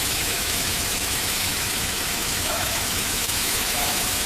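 Chopped onion and tomato frying in mustard oil in a nonstick pan: a steady sizzle.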